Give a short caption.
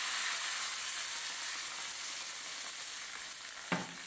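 Water poured into a hot wok of frying chicken and potatoes, sizzling and hissing loudly.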